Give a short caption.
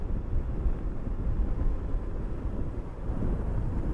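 Motorcycle cruising at about 60 km/h: a steady rush of wind over the microphone mixed with engine and tyre noise.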